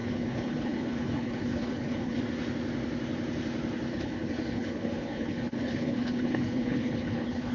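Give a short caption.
An engine idling steadily, a low even hum.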